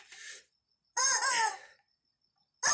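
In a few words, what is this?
rubber chicken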